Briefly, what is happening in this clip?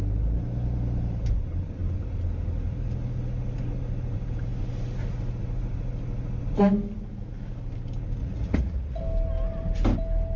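Rollback tow truck's engine idling with a steady low rumble.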